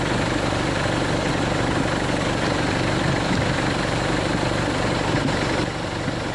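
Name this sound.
car horn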